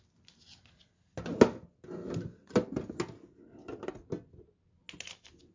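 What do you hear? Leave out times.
Hands handling a metal tin and its printed packaging: irregular taps, clicks and scuffing.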